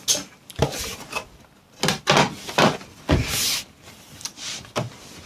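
Aluminium bottom case of a 2012 MacBook Pro being laid onto the laptop and pressed into place: a series of light knocks and clicks, with one longer scraping noise about three and a half seconds in.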